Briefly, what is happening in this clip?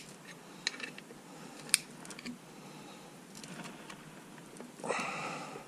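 A cheap band-type piston ring compressor being reset around a piston: quick runs of ratchet clicks as the band is tightened.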